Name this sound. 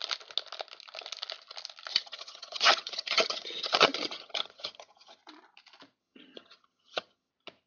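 foil wrapper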